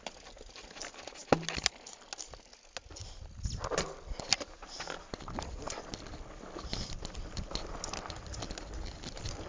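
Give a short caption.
Mountain bike rattling and thudding down a rocky trail, with wind rumbling on the microphone and sharp knocks from the wheels striking rocks.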